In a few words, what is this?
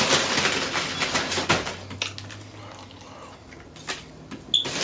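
wrapper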